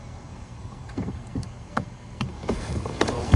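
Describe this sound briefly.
Scattered knocks and clicks of someone getting out of a car and handling the phone, with a car door among them.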